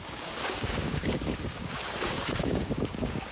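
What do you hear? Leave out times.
Wind buffeting the microphone over river water lapping and splashing at the rocky shore.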